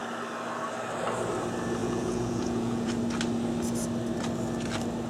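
Steady machine hum with a constant low tone, a deeper rumble coming in about half a second in, and a few light clicks in the second half.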